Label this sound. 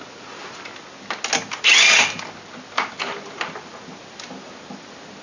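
socket wrench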